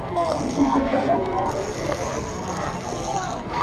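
Rappel rope running fast through a self-braking descender, a steady rasping hiss as the rappeller slides down, with faint voices behind it.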